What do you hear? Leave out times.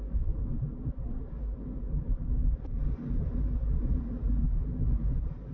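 Mazda Roadster on the move, a steady rumble of engine and road noise.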